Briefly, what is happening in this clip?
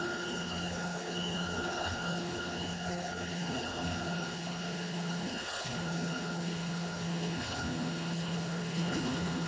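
Dirt Devil Model 103 hand vacuum running, its fan-first motor and revolving brush roll picking up debris from fabric upholstery.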